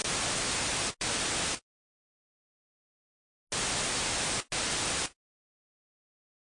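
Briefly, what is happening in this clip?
Loud bursts of white-noise static, switched on and off abruptly with dead silence between.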